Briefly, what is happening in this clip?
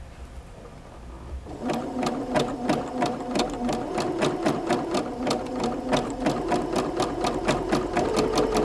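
Singer electric sewing machine stitching a zigzag stitch along a ribbon.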